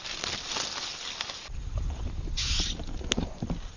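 Leaves and twigs rustling with small clicks as hands push through a tree's foliage. About one and a half seconds in, a low rumble comes in, with a brief hiss in the middle and one sharp click after it.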